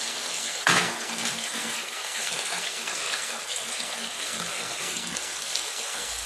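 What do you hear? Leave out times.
Water running steadily from a wall tap outlet and splashing onto a tiled floor and plastic tray.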